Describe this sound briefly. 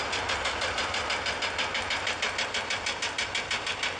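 Excavator-mounted hydraulic breaker hammering rock in rapid, regular blows over the steady run of the excavators' diesel engines.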